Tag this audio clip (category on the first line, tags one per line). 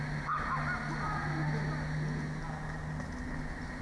Soundscapes > Nature
weather-data
alice-holt-forest
raspberry-pi
artistic-intervention
data-to-sound
nature
sound-installation
Dendrophone
modified-soundscape
natural-soundscape
phenological-recording
field-recording
soundscape